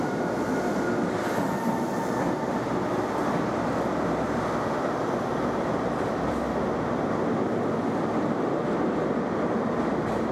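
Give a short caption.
Passenger train carriages rolling past close by along a station platform: a steady rumble and hiss of wheels on rail.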